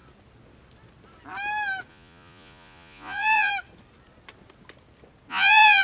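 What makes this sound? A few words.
goose call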